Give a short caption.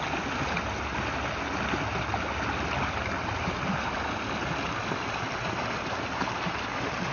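Beaver-dam runoff running as a shallow creek over rocks, a steady rush and babble of water.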